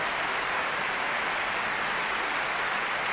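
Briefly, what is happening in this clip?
Large audience applauding.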